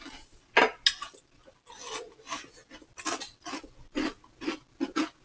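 Crunchy chocolate granola cereal in milk being chewed close to the microphone: a string of short, irregular crunches.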